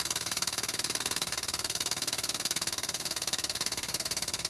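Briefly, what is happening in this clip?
An air-driven 10,000 PSI hydraulic pump runs on shop air while its pedal is held down, pumping oil to extend a 10-ton porta-power ram. It makes a rapid, steady chatter with a strong hiss.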